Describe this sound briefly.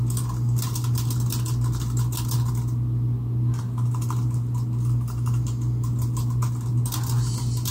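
Typing on a computer keyboard.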